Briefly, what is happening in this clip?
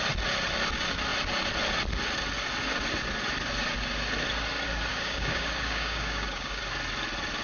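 Dirt bike engine running at low speed while it picks its way up a rocky wash, under a steady hiss on the onboard camera's microphone.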